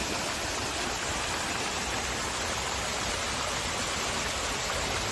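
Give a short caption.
Many jets of a plaza water fountain spraying up and splashing back down into a shallow basin: a steady, dense rush of falling water.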